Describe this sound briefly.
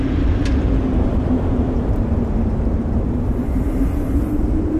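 Low, steady rumbling ambience of a desolate, windswept landscape, with a wavering droning hum running through it.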